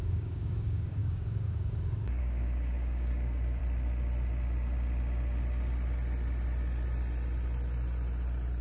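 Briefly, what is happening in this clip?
A steady low mechanical drone, like running machinery, with no rise or fall in pitch.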